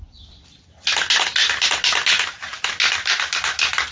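Aerosol can of spray polyurethane being shaken, its mixing ball rattling in quick clicks starting about a second in.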